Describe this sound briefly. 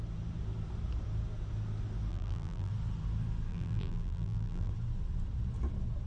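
Coach bus under way: its engine and road noise make a steady low rumble, heard inside the passenger cabin.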